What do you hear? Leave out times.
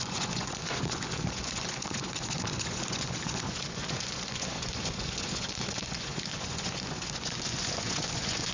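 Plastic housing of a rotary dial telephone burning in open flames, a dense run of small crackles and pops over a steady hiss as it melts.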